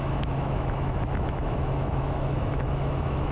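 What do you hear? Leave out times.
Triumph Street Twin's 900 cc parallel-twin engine and exhaust running steadily at a cruise, with wind buffeting the microphone.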